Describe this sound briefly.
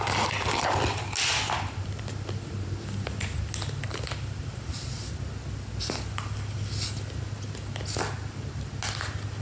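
Clinking and rattling of a tin box and small containers being handled and emptied over a glass baking dish.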